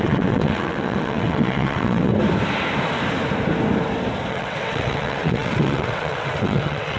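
Wind gusting on the microphone over the steady, distant drone of a Claas combine harvester working the field.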